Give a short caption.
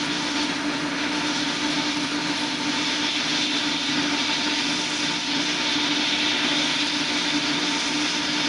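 Steady whir of an electric blower with a rushing-air hiss.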